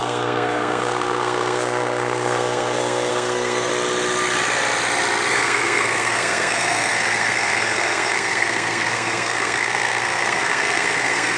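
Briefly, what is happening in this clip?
Tractor-powered silage chopper running under load as green fodder stalks are fed in and shredded.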